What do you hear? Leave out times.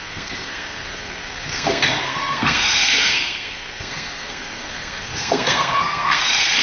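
JB QKL 250 thermoforming form-fill-seal machine running in its automatic cycle.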